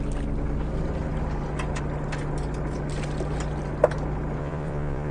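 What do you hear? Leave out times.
Fishing boat's engine running steadily, its note shifting slightly a couple of times, with a few light knocks and clicks.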